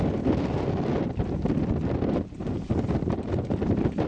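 Wind buffeting the microphone as a steady low rumble, easing off briefly twice.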